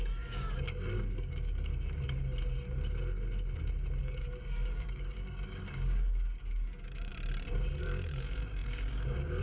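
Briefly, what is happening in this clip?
Trailmaster 150 go-kart engine running and revving, its pitch rising and falling with the throttle as the kart drives over rough dirt, with scattered knocks and rattles.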